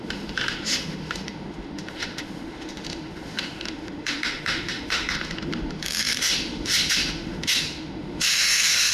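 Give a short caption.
Plastic toys clicking and scraping as they are handled in a cardboard box.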